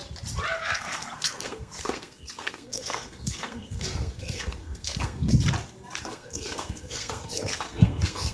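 Footsteps on a concrete lane, about two steps a second, with two short, louder low sounds about five and eight seconds in.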